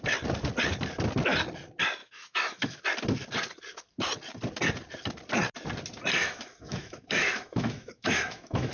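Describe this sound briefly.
Repeated, irregular thunks and clanks from a wrench on a long steel cheater bar being heaved on against the metal wheel mount of a bandsaw. A seized part is being forced loose and is not yet giving way.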